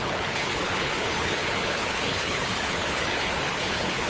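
HO scale coal hopper cars rolling by on model track, a steady rushing noise of many small wheels on the rails.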